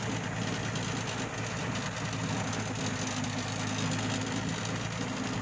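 Vehicle engine running steadily while driving in fourth gear, a constant low hum under a broad hiss.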